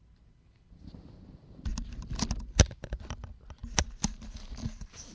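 Headphones being handled and put back on close to the microphone: a quick run of clicks, knocks and rustling that starts about two seconds in.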